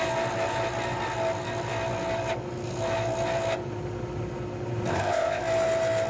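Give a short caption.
Wood lathe motor running steadily while a hand-held turning tool cuts a wooden pen blank, a rough scraping of shavings coming off. The cutting stops and starts several times as the tool is lifted off the spinning blank and brought back, leaving the lathe's steady hum in the pauses.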